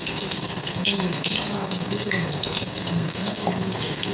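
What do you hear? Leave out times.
Battered eggplant slices (brinjal bajji) deep-frying in hot oil in a steel kadai, the oil bubbling with a steady stream of small crackles.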